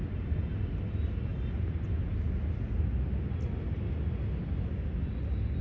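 Steady low rumbling background noise that flickers constantly, with no distinct events: open-air ambience such as wind on the microphone or distant traffic.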